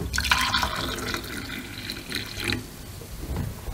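Black coffee being poured from a stainless steel saucepan into a glass mug, a splashing trickle that starts shortly after the beginning and stops at about three seconds.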